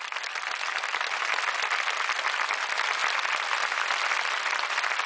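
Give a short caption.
Audience applauding with dense, steady clapping that swells up quickly just after the speech ends.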